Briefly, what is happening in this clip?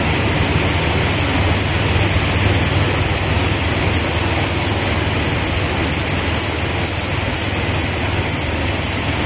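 Steady mechanical noise of a running dry pet food and fish feed production line: the dryer, its fans and the conveyors, with no single machine standing out.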